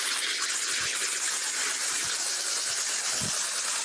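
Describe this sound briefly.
Polyurethane foam adhesive hissing steadily out of an aerosol can through a dispensing gun as it is laid in beads on the back of a plasterboard.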